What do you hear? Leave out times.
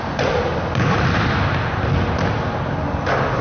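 Basketball bouncing on a hardwood gym floor and striking the hoop, a dozen or so irregular thuds, each echoing in the large gym.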